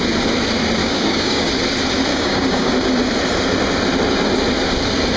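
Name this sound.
freight train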